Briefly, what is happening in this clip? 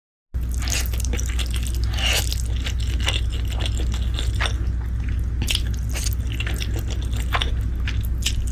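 Close-miked eating of black bean sauce noodles: wet slurping and chewing with frequent sharp mouth clicks, over a steady low hum.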